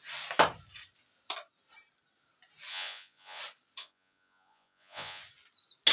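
Large knife chopping raw beef on a wooden stump block: a few sharp, heavy chops, the loudest about half a second in and again near the end. Between them come short rustles of rice being rubbed by hand on a woven bamboo tray.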